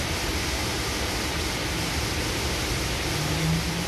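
Cabin noise inside a Goninan K-set double-deck electric train car on the move: a steady low rumble from the running gear with a hiss over it. A short low hum sounds about three and a half seconds in.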